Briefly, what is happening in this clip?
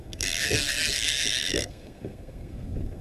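Wind and choppy sea water against a kayak, heard through a GoPro as a steady low rumble.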